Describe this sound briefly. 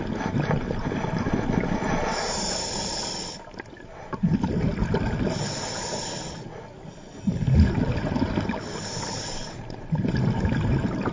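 Scuba diver breathing through a regulator underwater.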